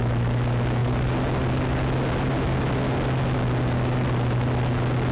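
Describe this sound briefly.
RC model airplane's engine heard from a camera mounted on the plane, running loud with a rush of air noise.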